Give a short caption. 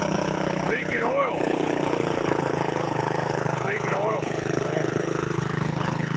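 Honda ATC 200E three-wheeler's single-cylinder four-stroke engine idling steadily on its new carburetor and intake, with a fast even firing pulse.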